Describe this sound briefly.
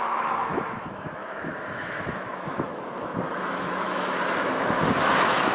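Acura NSX's mid-mounted V6 engine pulling hard.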